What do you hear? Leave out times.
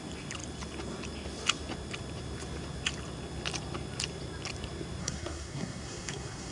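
Close-up mouth sounds of a man eating rice by hand: chewing, with many short wet clicks and smacks of the lips and tongue scattered irregularly. A steady low hum runs underneath.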